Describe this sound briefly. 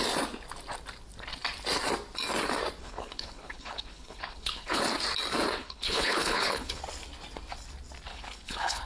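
Close-miked slurping of long, thin noodles out of a bowl of broth.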